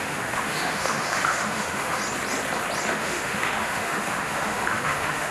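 A small bird chirping a quick run of short, high notes for about two and a half seconds, starting about half a second in, over a steady background hiss.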